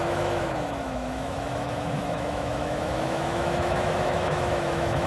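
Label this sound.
pickup engine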